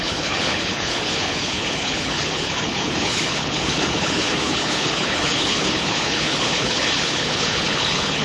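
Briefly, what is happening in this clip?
Pakistan Railways passenger coaches of a long express train rolling slowly past at arrival, their wheels rumbling and clacking over the rails.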